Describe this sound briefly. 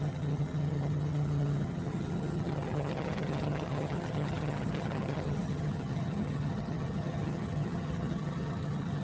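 Single-engine light aircraft's piston engine and propeller droning steadily, heard from inside the cockpit in flight.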